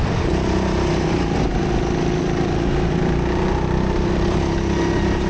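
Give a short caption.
A go-kart heard from the driver's seat while racing.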